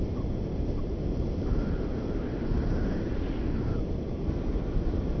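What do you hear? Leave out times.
Airflow of a tandem paraglider in flight buffeting an action camera's microphone: a steady, deep rushing of wind noise. A few faint higher sounds come and go over it.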